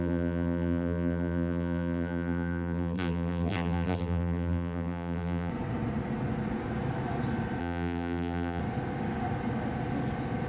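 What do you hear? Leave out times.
Lille VAL rubber-tyred automated metro train running through a tunnel.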